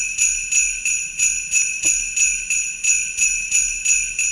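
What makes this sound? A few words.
sleigh bells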